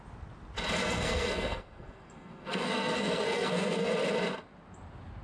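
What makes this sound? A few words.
starter motor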